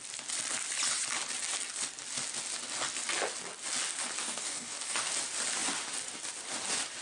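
Packaging crinkling and rustling continuously with many small irregular crackles as a costume piece is unwrapped by hand.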